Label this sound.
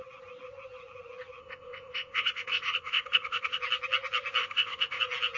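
tree frog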